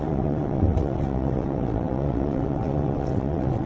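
Steady low room hum with faint, brief crinkles of a paper-wrapped butter stick being rubbed over the tops of hot biscuits.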